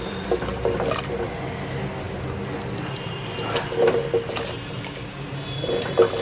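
Wooden spoon stirring thick sambar dal in an aluminium pressure cooker: wet squelching of the lentils with irregular knocks of the spoon against the pot, the busiest about three and a half seconds in and again near the end. A steady low hum runs underneath.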